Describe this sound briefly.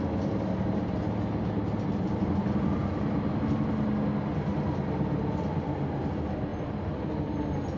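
Caterpillar C-9 ACERT diesel engine of a 2004 Neoplan AN459 articulated transit bus, heard on board while the bus is driving.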